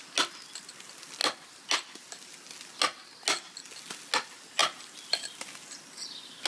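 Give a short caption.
A mason's chisel being struck again and again, cutting into sandstone to dress a stugged, tooled finish.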